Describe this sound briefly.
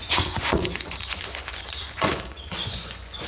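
An Indian ringneck parrot clicking and tapping right at the microphone with its beak and feet as it handles food: an irregular run of sharp clicks, with a low steady hum underneath.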